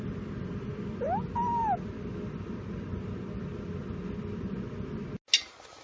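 A kitten purring close to the microphone, with a short chirping meow that rises and falls about a second in. Near the end the purring cuts off and a sharp knock follows.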